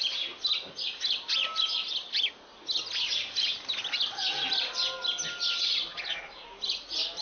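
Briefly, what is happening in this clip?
Farm ambience: a dense, continuous chorus of small birds chirping rapidly, with chickens clucking now and then.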